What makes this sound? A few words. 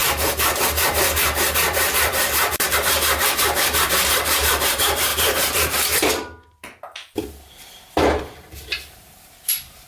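hand saw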